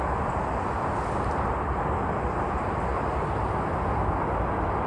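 A steady, low outdoor rumble and rush, even in level, with no distinct bird calls standing out.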